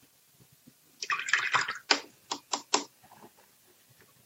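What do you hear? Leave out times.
Watercolour brush being rinsed in a jar of water.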